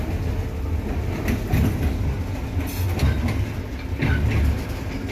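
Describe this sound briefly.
EMD GL18B locomotive's eight-cylinder EMD 645 two-stroke diesel running steadily, heard from inside the cab as it rolls along, with the wheels knocking irregularly over rail joints and switches.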